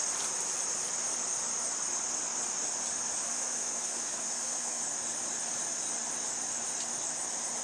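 A steady, high-pitched chorus of insects chirring, with the faint low hum of honey bees on an open hive frame beneath it.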